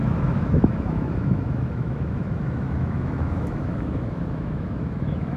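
Steady low rumble of a two-wheeler in motion, heard from the rider's seat: engine and road noise, with a brief sharp sound about half a second in.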